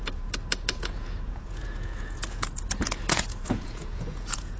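Irregular clicks and light taps of a metal-tipped hand tool and hands working at a wicker patio chair's frame, probing it to see whether the frame is aluminum. The clicks come in clusters, thicker from about three seconds in.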